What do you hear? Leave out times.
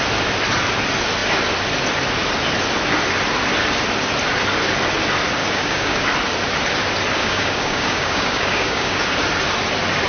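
Steady hiss and patter of aquarium water bubbling from an air stone.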